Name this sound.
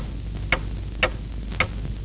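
clock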